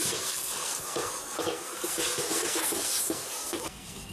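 Long metal spatula scraping, clanking and knocking against a wok as cabbage is stir-fried over a high gas flame, with irregular sharp knocks among the continuous scraping.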